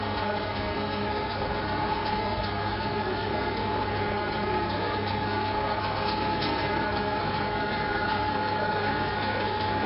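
Steady drone of an idling diesel train engine, holding several constant tones at an unchanging level.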